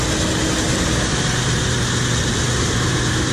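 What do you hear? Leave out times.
Case IH 2388 axial-flow combine running as it cuts canola, a loud steady drone of its diesel engine and threshing machinery with a low hum.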